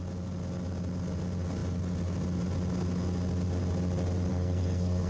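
Propeller aircraft engine running steadily, a low even hum that fades up and holds.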